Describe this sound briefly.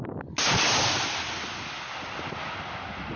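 Anti-tank guided missile fired from a tripod launcher.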